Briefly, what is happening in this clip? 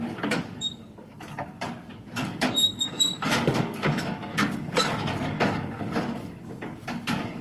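Irregular knocking and clattering, as of something being handled.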